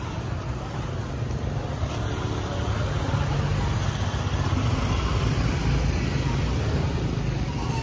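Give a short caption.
Busy street ambience with motorbike engines running and passing, and people's voices over the top.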